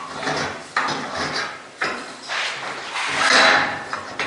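Steel hinge and plastic spacers sliding along a steel tube, scraping and knocking against it, with a few sharp clacks; the loudest comes about three and a half seconds in.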